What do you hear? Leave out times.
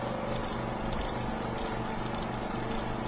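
Piston aircraft engines of a bomber formation droning steadily, with a tone that swells up and down in pitch again and again and louder surges now and then.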